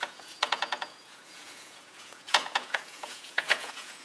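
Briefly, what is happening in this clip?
Irregular clicks, taps and light clinks of gloved hands working a hose clamp and transmission cooler line off a radiator fitting.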